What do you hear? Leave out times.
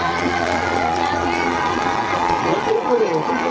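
Players and spectators on a youth football sideline shouting and cheering during a play, many voices overlapping.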